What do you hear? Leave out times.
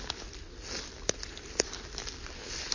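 Walking through tall dry grass and weeds: steady rustling and crackling of dry stems brushing and breaking underfoot.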